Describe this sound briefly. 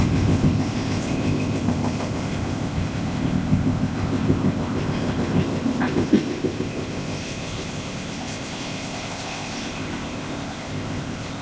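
A BNSF intermodal freight train's container and trailer cars rolling past: a steady rumble of steel wheels on the rails, with a few sharp clicks as wheels cross rail joints.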